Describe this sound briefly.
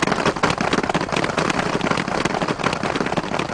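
A group of soldiers applauding: dense, steady clapping from many hands that starts suddenly a moment in.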